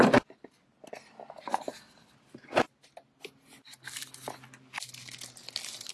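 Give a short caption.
Cardboard boxes and paper and plastic wrapping being handled, opened and unwrapped: irregular scrapes, taps and rustles in bursts.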